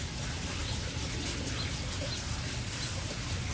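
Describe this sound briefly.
Outdoor ambience: a steady low rumble with small, high bird chirps now and then.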